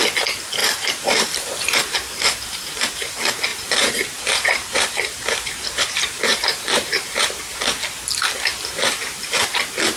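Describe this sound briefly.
Close-miked chewing of a mouthful of food: a steady run of small, quick wet crunches and mouth clicks.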